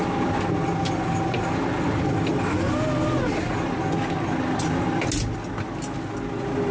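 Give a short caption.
Large forklift's engine idling steadily, heard from inside the cab, with a few sharp knocks from the cab door and fittings as the driver climbs out.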